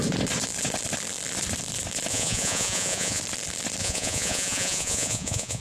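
Crackling smoke firework (knetterbom) burning on the ground, giving a steady dense fizz of small crackles as it throws out sparks and smoke. The sound drops out briefly near the end, then the crackling resumes.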